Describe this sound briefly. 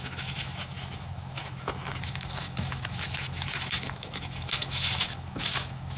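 Origami paper and small photo cards rustling and crinkling as hands open, fold and handle them, with scattered light clicks.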